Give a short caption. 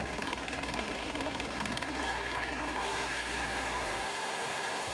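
HAIGE HG-F5200 52cc two-stroke chainsaw running in a chainsaw mill, ripping a board lengthwise from a rotten pine log.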